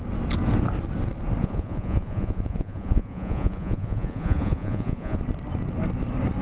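Inside a moving car's cabin: a steady low rumble of engine and road noise while driving. A single sharp click sounds about half a second in.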